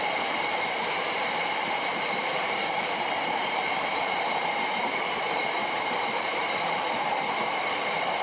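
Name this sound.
freight train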